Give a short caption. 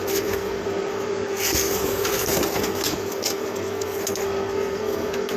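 A steady machine hum, with scattered light rustles and clicks as a PAR meter sensor and its cable are moved over the crinkly reflective mylar floor of a grow tent.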